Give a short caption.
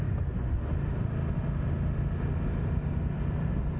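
BMW F900XR's parallel-twin engine running under way at low speed, recorded on the bike with wind noise on the microphones.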